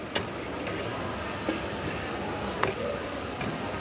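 Thalipeeth frying in oil on a large iron griddle: a steady sizzle, with a few sharp metallic clinks of a spatula about a second apart.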